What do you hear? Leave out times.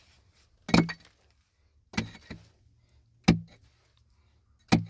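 About a dozen hard blows, the first few spaced out.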